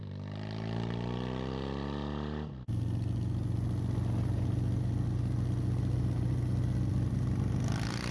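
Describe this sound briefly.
The flat-twin boxer engine of a 1982 BMW R100 motorcycle running and revving loudly. Its pitch sweeps down and up several times.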